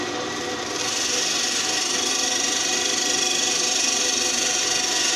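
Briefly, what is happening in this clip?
Drill press motor running steadily with a hum.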